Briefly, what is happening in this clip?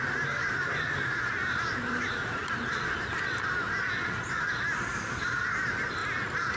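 A huge flock of crows cawing overhead, their many calls blending into one dense, unbroken chorus.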